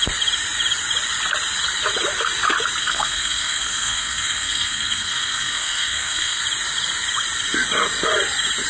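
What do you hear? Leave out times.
Night chorus of insects such as crickets: a steady, rapidly pulsing high trill layered over several other steady high-pitched calls. A few sharp clicks fall scattered through it.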